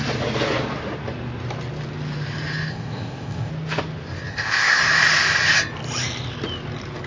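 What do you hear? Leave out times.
Steel finishing trowel scraping across a gritty gravel bedding layer as it is smoothed, in three strokes.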